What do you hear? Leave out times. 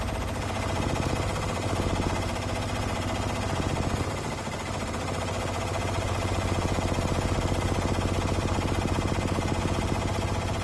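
Multi-needle Brother embroidery machine running at speed: the needle bar hammering rapidly through the fabric in a steady clatter over the machine's hum.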